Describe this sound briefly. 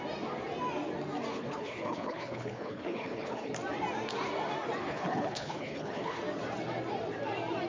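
Many overlapping voices chattering at once, a crowd of schoolchildren talking, with a few brief clicks now and then.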